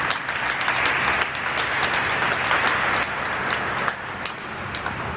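Audience applauding with dense clapping that thins out and dies away near the end.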